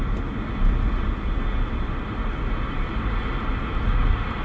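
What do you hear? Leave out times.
Road and engine noise inside a moving car's cabin.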